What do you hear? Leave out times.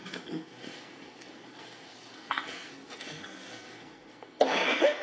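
A woman coughing and clearing her throat.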